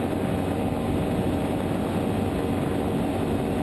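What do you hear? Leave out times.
JPX 320 engine and pusher propeller of a nano trike running steadily at cruise in flight, with wind rushing over the microphone.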